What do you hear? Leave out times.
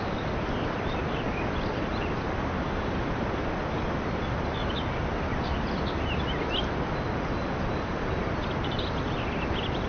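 Steady outdoor ambience.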